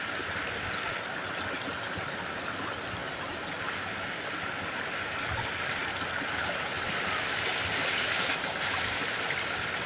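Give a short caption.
A rocky forest stream rushing steadily over and between stones.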